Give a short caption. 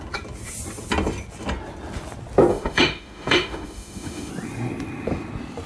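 Tubular metal table-saw stand legs being handled and fitted together: rubbing and scraping of the tubes with several sharp knocks and clanks.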